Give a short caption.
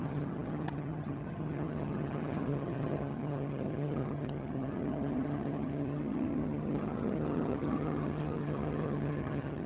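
Several IMSA race cars, GT cars and a prototype, one after another through a street-circuit corner: engines overlapping, rising in pitch again and again as they accelerate through the gears.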